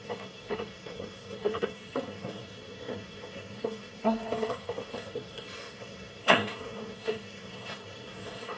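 Irregular light knocks and clicks over a steady hum, with one sharper knock about six seconds in.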